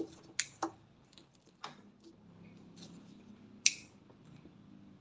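A few faint handling clicks and knocks in the first two seconds, then one sharp click about four seconds in: a small illuminated plastic rocker switch snapping on.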